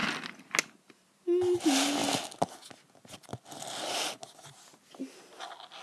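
Rustling and scraping as a hand pushes a die-cast toy train along plastic track, with a few sharp clicks. A short hummed voice sound, dropping in pitch, comes about one and a half seconds in.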